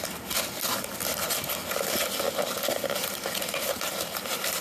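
A hand rummaging through foam packing peanuts in a cardboard box: an irregular run of quick rustles, scratches and small clicks as the foam pieces rub against each other and the box, with a few brief squeaks in the middle.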